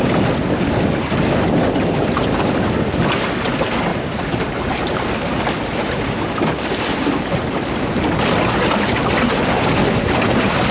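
Water rushing and splashing along the hull of a small open sailing dinghy under way in choppy water, with wind buffeting the microphone.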